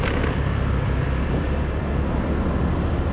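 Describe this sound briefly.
Riding noise from a motor scooter on a town street.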